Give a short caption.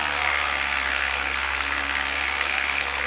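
Small four-cylinder engine of a 1948 Farmall Cub tractor running steadily at a constant speed.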